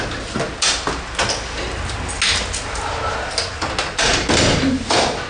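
Footsteps on a hard floor and the clicks and clunks of a wooden double door's iron lock being handled, with the loudest knocks about four and a half seconds in.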